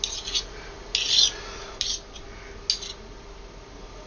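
Metal spoon scraping and rubbing against a dish while spreading cream over a cheesecake base, in a few short strokes, the longest about a second in.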